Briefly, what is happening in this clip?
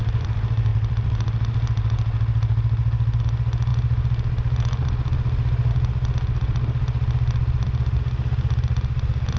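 Motorcycle engine running steadily on the move, with scattered clicks and crackle of gravel under the tyres.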